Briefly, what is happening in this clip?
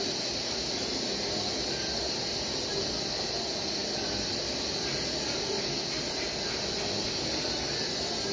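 CNC mill cutting a worm screw from a polyethylene bar turned on a rotary axis: the spindle and end mill run steadily under a jet of flood coolant. A continuous high-pitched whine and hiss.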